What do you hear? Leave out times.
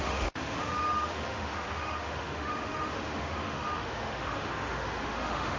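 Steady rumble of idling heavy engines and freeway traffic noise.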